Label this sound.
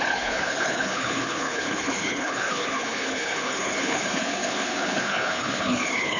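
power drill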